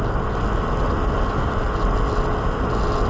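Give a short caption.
Electric motor and propeller of a small RC foam plane running steadily, heard from its onboard camera, a constant high tone over heavy wind rush on the microphone.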